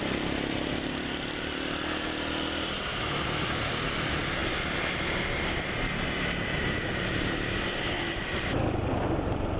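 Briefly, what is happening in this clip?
Automatic scooter's engine running while riding at about 20 to 30 km/h, with wind and road noise. In the first part a high whine rises slowly in pitch.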